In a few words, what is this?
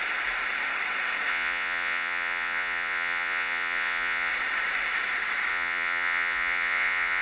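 underwater water flow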